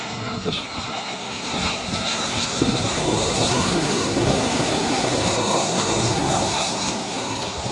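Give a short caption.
Boeing 737 jet engines on final approach.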